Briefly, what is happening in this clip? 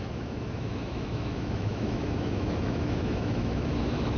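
Steady low rumbling noise with a faint steady hum under it, and a few light clicks.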